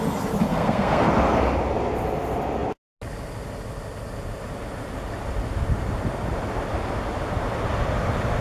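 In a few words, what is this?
passenger train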